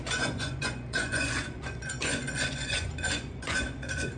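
Metal putty knife scraping loose, crumbling plaster off a wall in quick, irregular strokes, with a thin metallic ring from the blade.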